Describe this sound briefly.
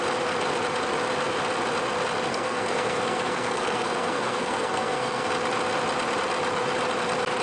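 Vertical milling machine running with a solid-carbide 90-degree drill mill taking a light finishing pass along a V groove, a steady whine over the cutting noise.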